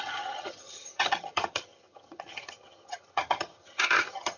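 Small metal parts of a sailboat cabin lock clicking and scraping as they are worked by hand, with light scraping and quick clusters of sharp clicks about a second in and again around three to four seconds in.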